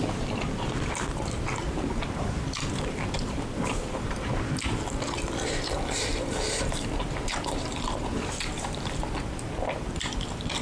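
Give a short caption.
A person chewing and biting a mouthful of small salir fish, soft bones included, with rice: irregular sharp crunchy clicks and smacks, a few louder ones standing out.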